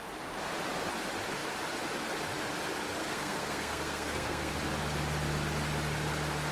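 Steady rushing of a shallow rocky stream, cut off abruptly just before the end. A low steady hum joins about halfway through.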